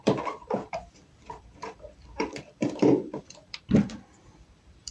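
Irregular clicks and knocks of a duplex electrical receptacle and its wires being handled and worked into an electrical box, about a dozen in the first four seconds, the loudest about three seconds in, then two faint ticks near the end.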